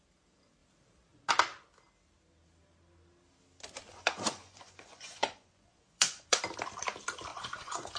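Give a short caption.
A sharp knock on a table.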